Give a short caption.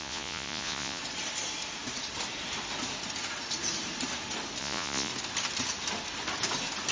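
Oil filter assembly line running: a steady, dense clatter of automated machines and conveyors.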